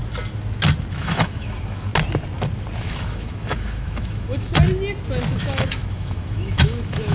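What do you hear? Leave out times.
Steel shovel blade striking and scraping into a pile of loose dirt, about seven separate strokes.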